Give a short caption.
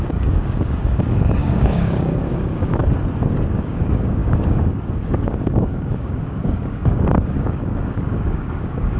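Motorcycle riding along the road: the engine running under heavy wind buffeting on the microphone.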